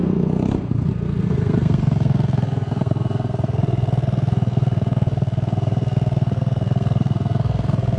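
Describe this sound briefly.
A 200cc pitbike's single-cylinder engine, with a newly fitted cylinder and running on its old exhaust.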